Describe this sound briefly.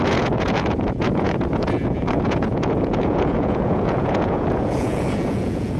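Strong wind buffeting the microphone, over the rush of sea water washing along the bow of a ship under way.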